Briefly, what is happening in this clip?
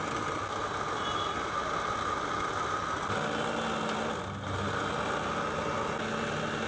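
Electric blender motor running at full speed, churning banana, papaya, sugar and milk powder into a thick mixed-fruit drink.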